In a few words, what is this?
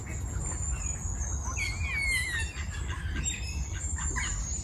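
birds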